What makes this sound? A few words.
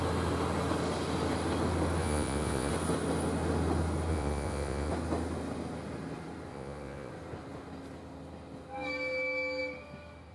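diesel train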